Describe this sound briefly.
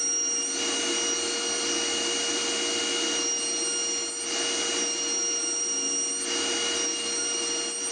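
Router table spinning a raised-panel bit, with a steady whine, as MDF panels are fed past it in a full-depth cut.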